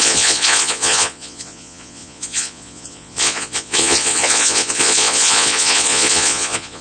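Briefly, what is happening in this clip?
Water heating in a pot near the boil: crackling and ticking as bubbles form and collapse.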